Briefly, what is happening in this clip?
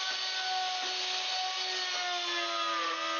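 Compact router running at full speed while routing a slot in a wooden board; its whine sags lower each time the bit bites into the wood under load and rises back as the load eases, several times over.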